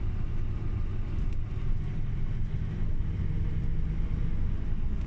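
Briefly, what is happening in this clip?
Scania OmniLink CK270UB city bus running, heard from inside the passenger cabin: a steady, loud low rumble of engine and road noise with a faint whine over it.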